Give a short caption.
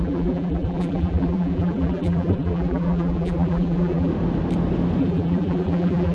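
Inside a car's cabin at highway speed: steady road and wind noise, with a low hum that steps up and down in pitch a few times.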